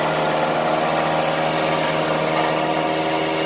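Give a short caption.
Freshly overhauled JF 60 Maxxium forage chopper running steadily off a Massey Ferguson tractor's power take-off, chopping green stalks as they are fed in: a steady engine and rotor hum under a continuous rushing noise of cut forage.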